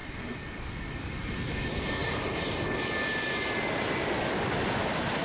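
Tu-22M3 bomber's two NK-25 jet engines running as the aircraft rolls along the runway, growing louder over the first two seconds and then holding steady, with a faint high whine that slowly falls in pitch.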